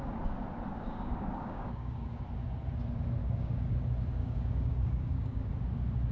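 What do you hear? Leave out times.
Car driving sound: a steady hum and whir with road noise.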